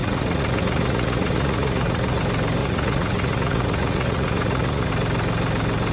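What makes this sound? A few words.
tractor engine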